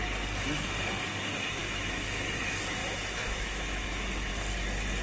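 Steady indoor market background noise: a constant low hum and hiss with faint voices in the distance.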